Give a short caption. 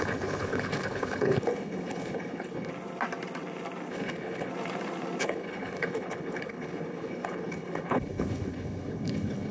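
Broth boiling in a lidded pot on a gas burner, bubbling steadily, with a few sharp clinks as the glass lid and pot are handled.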